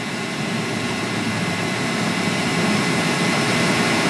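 Steady background hiss with faint high, steady whining tones, slowly growing louder.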